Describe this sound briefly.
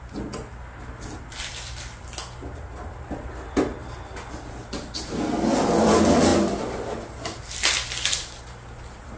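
Blue painter's tape being peeled off a car hood and crumpled into a ball by hand: irregular rustling and crackling with sharp clicks, in a few louder stretches.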